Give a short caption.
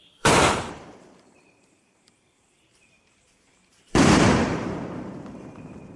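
A 2-inch aerial firework shell.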